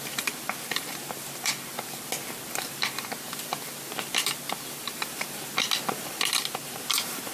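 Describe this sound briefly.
Irregular light clicks and taps of small plastic RC-kit parts and screws being handled and fastened with a hex driver.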